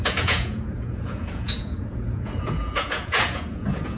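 Glass bottles clinking and knocking against each other and the shelves of a glass-fronted liquor cabinet as they are moved about: several separate sharp knocks, one with a brief glassy ring, the loudest about three seconds in.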